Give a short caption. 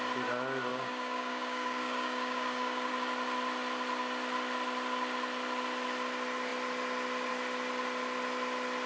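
A homemade angle-magnet pulse motor, a Bedini SG-style magnet rotor driven by pulsed coils, running at steady speed with a constant whine.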